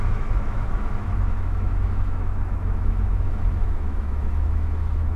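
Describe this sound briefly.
Car driving along city streets: a steady low rumble of engine and road noise.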